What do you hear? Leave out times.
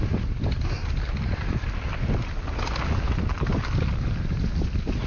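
Wind buffeting a helmet-mounted action camera's microphone on a fast downhill mountain-bike descent, over the steady rush of tyres rolling on dirt and dry leaves, with frequent small rattles and knocks from the bike.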